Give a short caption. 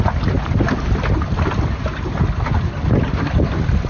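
Wind buffeting the microphone, with small waves slapping and splashing irregularly against a boat's hull.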